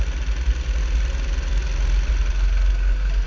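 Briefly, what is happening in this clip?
Go-kart engine running flat out, heard from on board the kart, its pitch rising and falling with the throttle through the corners.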